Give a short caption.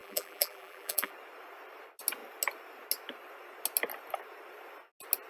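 Computer mouse clicking: about a dozen short, sharp clicks at irregular intervals over a faint steady hiss.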